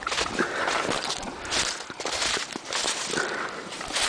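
Footsteps on frozen, frost-covered ground and leaf litter: an irregular series of steps, the loudest a little under two seconds in.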